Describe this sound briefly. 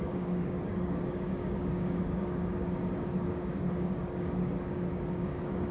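Parked 415 series electric train idling with a steady electrical hum, two low tones over a rumble.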